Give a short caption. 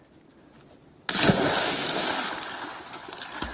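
A child jumping into a lake.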